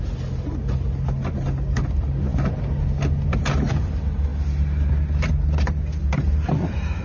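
Daewoo Nexia's engine idling steadily, heard from inside the cabin, with scattered sharp clicks and knocks as the steering wheel and column parts are handled.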